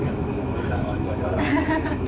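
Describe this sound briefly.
Scattered passenger voices and laughter in a crowded ropeway cabin, over a steady low rumble.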